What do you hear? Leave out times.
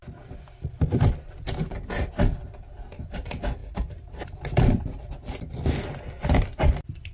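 Cardboard headlamp packaging handled and opened by hand: scattered taps and knocks.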